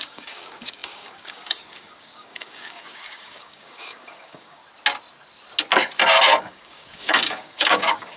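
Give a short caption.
Spinning reel on a feeder rod being cranked in short spells, giving a mechanical clicking whirr.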